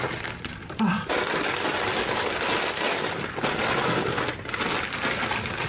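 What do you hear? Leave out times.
Green Takis rolled tortilla chips pouring out of foil snack bags onto a heaped pile: a dense, continuous rattle and crackle of many small hard pieces, mixed with the crinkling of the foil bags being shaken and torn open.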